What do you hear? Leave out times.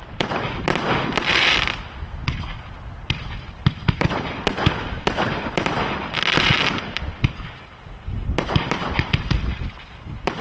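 A consumer firework barrage cake ('21st Century Barrage') firing continuously.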